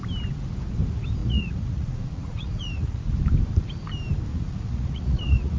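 Short, high, downward-slurred bird calls repeated about five times, over a steady low rumble of wind buffeting the microphone.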